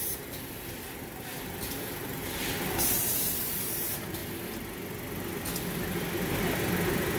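Automatic L-bar sealer and shrink-film wrapping machine running with a steady mechanical hum. Three sharp hisses of compressed air, each about a second long and about four seconds apart, come as the pneumatic sealing frame cycles.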